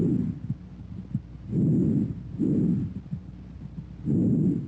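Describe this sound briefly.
Bronchovesicular breath sounds heard through a stethoscope: a soft, low rush on each breath in and out.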